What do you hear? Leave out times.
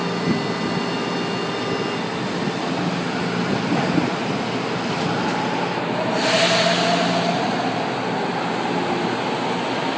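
São Paulo Metro K-fleet subway train closing up and departing from an underground platform. Early on there are steady warning tones.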